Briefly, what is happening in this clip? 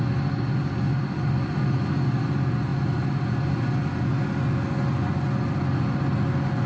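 Two diesel-electric freight locomotives running steadily as the train approaches, with a deep, even engine drone that grows slightly louder as they near.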